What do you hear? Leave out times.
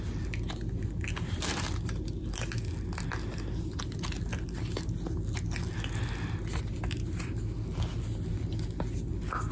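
Silicone mold being flexed and peeled away from a cured resin tray: soft sticky tearing and crackling as the silicone releases.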